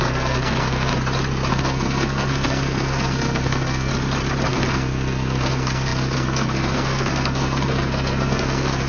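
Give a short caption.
1999 Honda FourTrax 300 4x4 ATV's single-cylinder four-stroke engine running at a steady speed while the quad drives along and pushes snow with its front plow blade.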